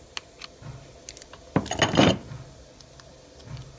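Grease gun and handling noises while greasing the gears of an air drill: a few light clicks, then a brief clatter about two seconds in as the grease gun is put down on the workbench.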